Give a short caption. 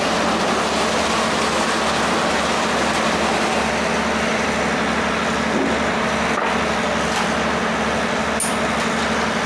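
Harbourside wind rushing over the microphone.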